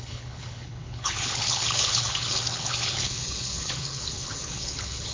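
Water from a kitchen tap starts suddenly about a second in and runs into the sink, loudest for about two seconds and then softer.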